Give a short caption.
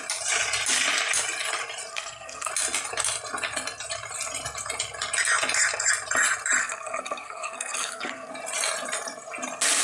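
Wooden spatula stirring and scraping onions frying in oil in a steel wok, with many sharp clicks against the pan over a faint sizzle.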